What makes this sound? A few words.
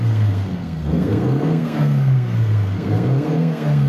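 van engine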